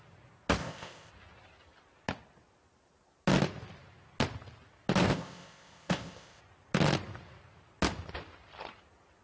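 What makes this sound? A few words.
fireworks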